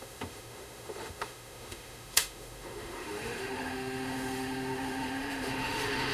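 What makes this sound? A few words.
cooling fan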